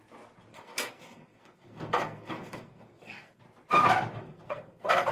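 Suburban NT-34SP RV furnace being slid back into its sheet-metal box: metal scraping and clattering as it catches, with a sharp click about a second in and the loudest scrapes near the end.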